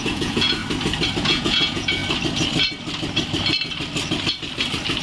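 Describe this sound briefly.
Single-cylinder 'Peter' diesel engine running steadily with a rapid even beat, driving a mustard-oil expeller through a flat belt and pulley.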